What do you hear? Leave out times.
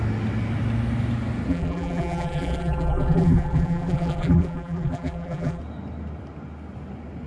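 Alstom Citadis tram passing on grass track and pulling away: the low steady hum of its drive with rolling noise.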